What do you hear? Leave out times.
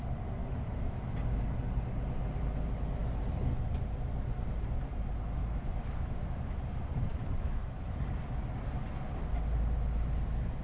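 A DAF CF 450 truck's diesel engine running under way, heard from inside the cab together with road and tyre noise. The deep engine rumble swells and eases a few times, with the odd faint click from the cab.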